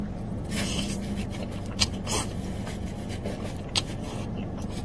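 Plastic fork and knife scraping and clicking against a styrofoam container while cutting a saucy wet burrito: faint scrapes with a few sharp clicks, over a faint steady low hum.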